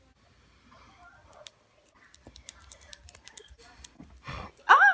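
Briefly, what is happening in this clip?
Tacky glue-stick glue being kneaded between fingertips and pulled apart.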